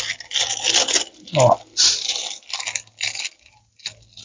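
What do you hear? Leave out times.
Small clear plastic bag crinkling and rustling in several bursts as small rough beryl crystals are worked out of it by hand.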